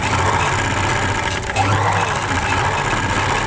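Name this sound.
overlock machine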